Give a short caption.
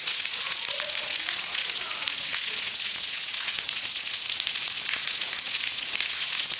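Heavy rain pouring onto paved ground, a dense steady hiss.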